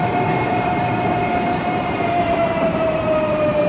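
Toyo Denki GTO VVVF inverter whine of a Tokyo Metro 05 series train, a single tone with fainter overtones that slowly falls in pitch as the train slows, over the rumble of the wheels on the rails.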